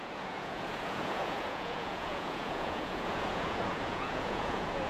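Ocean surf breaking on a sandy beach, a steady wash of waves, with faint voices of people on the beach mixed in.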